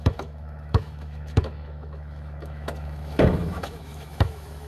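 A basketball bouncing on hard ground: three evenly spaced bounces, then a louder clattering hit with a brief rattle about three and a half seconds in, and one more bounce about a second later.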